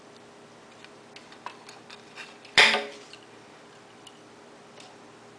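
Small clicks and metallic clinks as the Excalibur scroll saw's upper blade clamp and the wooden workpiece are handled, with one sharp, louder clack about two and a half seconds in.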